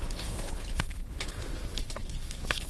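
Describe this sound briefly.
Irregular crackling and rustling with scattered sharp clicks over a steady low hum.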